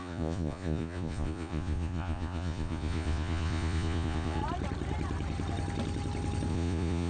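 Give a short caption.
Small river boat's engine running steadily with a fast, even chugging pulse.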